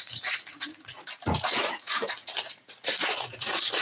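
The plastic wrapper on a pack of basketball trading cards being torn open and crinkled by hand, in a run of short, irregular crinkling bursts. The loudest burst comes near the end.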